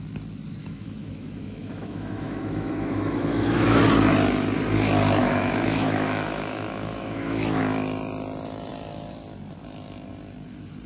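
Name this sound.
racing kart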